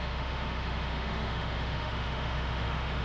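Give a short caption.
TYM T654 tractor's diesel engine running steadily while its loader handles brush with a grapple rake.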